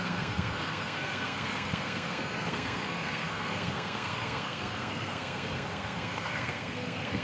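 Diesel engine of a Universal 640 DTC tractor running steadily under load while pulling a plough, heard from across the field as a low drone under a continuous hiss.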